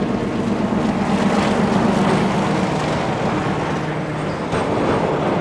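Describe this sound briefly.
Alco DL500 cab-unit diesel locomotive passing close.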